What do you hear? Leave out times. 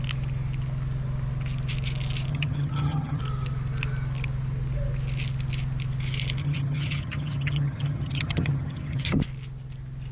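Kittens crunching dry cat kibble close by, many small crackling clicks, over a steady low hum.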